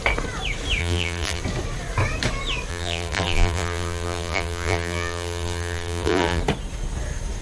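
Metal cookware clinking and knocking: a ladle against an aluminium pot and its lid set down on it, the loudest clank near the end. Short bird chirps come twice in the background.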